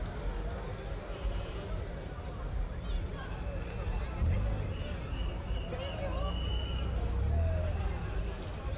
Hillbrow, Johannesburg, South Africa - Eviction
Eviction without relocation of tenants. ‘Jozi my Jozi’ field recording of an eviction in process on quartz street downtown.